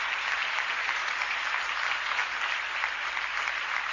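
A large seated audience applauding: dense, steady clapping from many hands.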